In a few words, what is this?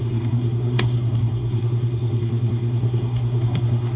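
background hum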